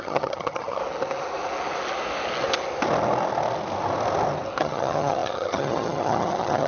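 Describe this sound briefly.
Skateboard wheels rolling over concrete with a steady roar, broken several times by sharp clacks of the board popping and landing.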